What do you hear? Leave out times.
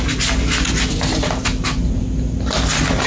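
Pages of a paper children's activity book being flipped and handled: a string of soft paper flicks and rustles.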